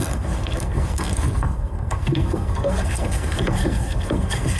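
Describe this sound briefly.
Spanner being worked on a rear brake caliper's lower guide bolt, tightening it: irregular light metal clicks and ticks over a steady low hum.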